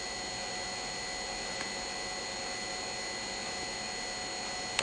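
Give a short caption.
Steady hiss and hum with a few faint constant whining tones.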